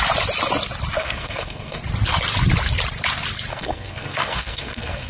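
Bare feet splashing and sloshing through shallow muddy water, in irregular steps.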